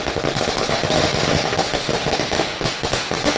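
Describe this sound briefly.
Fireworks battery firing a rapid sequence of shots.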